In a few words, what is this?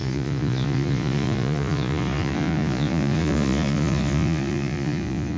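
traffic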